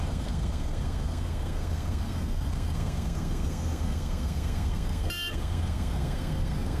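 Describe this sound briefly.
Steady low rumble of a vehicle's engine and road noise heard from inside the cab while driving on a highway.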